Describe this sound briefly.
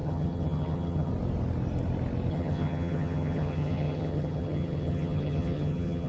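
Steady low drone of an engine running at an even speed, with a few faint clicks over it.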